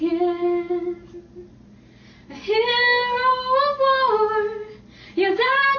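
A woman singing a ballad unaccompanied: a held note trails off, a short pause follows, then a long sustained note dips in pitch at its end, and singing starts again near the end.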